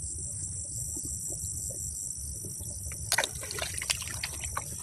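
Insects in the field vegetation calling steadily in a high, continuous chorus with a faint regular pulse, over a low rumble, with a few short clicks and rustles about three to four seconds in.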